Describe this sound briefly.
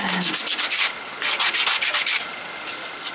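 A hand nail file (emery board) rasps across long fingernail tips in quick back-and-forth strokes. It comes in three runs.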